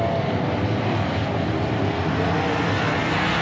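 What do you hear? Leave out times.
A field of dirt-track race cars running hard around the oval, their engines making a loud, continuous noise.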